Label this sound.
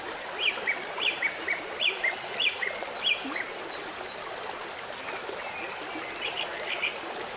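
bird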